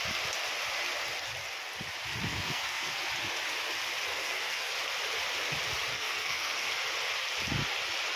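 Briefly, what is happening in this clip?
Heavy tropical downpour during a typhoon: a steady rush of rain pouring down over the farm.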